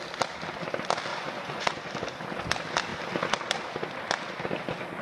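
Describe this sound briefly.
Fireworks and firecrackers set off by residents all over a city at once: a dense, unbroken crackle of many overlapping bangs and pops.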